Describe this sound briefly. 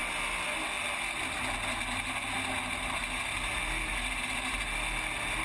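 Race car engine running hard under racing load, heard from inside the cockpit over a constant roar of wind and track noise. Its pitch sweeps up and down several times as the car goes through the turns and straights.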